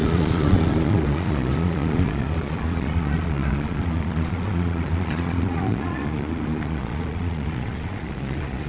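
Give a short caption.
Road traffic on a town street.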